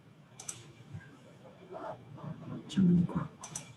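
A few faint, sharp clicks of a computer mouse as a presentation is being shared in a video call, with a quiet murmur of a voice about three seconds in.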